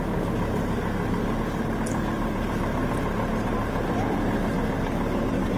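Motor vehicle engine idling with a steady low hum.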